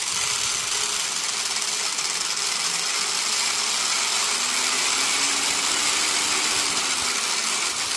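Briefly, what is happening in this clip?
Small DC motor driving a homemade plastic-gear gearbox, whirring steadily with gear noise as it spins the wheels. Its pitch rises and falls as the speed is changed.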